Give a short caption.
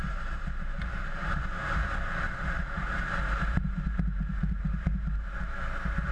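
Combine harvester running in the field while harvesting: a steady low diesel rumble with the threshing machinery's hum wavering over it.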